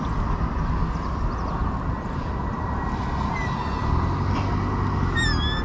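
Steady outdoor background noise with a low rumble. A short, high chirping call sounds faintly about three and a half seconds in, and again more strongly near the end.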